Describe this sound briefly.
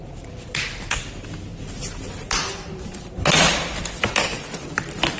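Scattered sharp clicks and taps as hands handle small plastic snap fasteners, fabric and tools on a hard tabletop, about seven in all.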